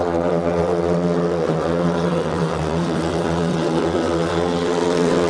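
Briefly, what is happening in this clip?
A pack of four speedway motorcycles racing, their 500 cc single-cylinder methanol engines revving up and down in pitch as they go through the bends and straights.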